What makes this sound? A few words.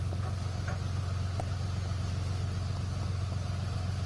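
combine harvester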